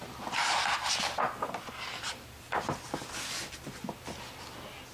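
A picture-book page turned by hand: paper rustling and sliding for about a second, then a sharp tap as it lands, and a few lighter taps and a brief rustle as the hands smooth the book flat.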